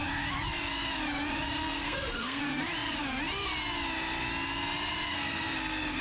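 Brushless motors and propellers of a GEPRC FPV quadcopter whining as it flies, heard close up from its own mounted camera. The pitch holds fairly steady, with a few quick rises and falls as the throttle is blipped a couple of seconds in.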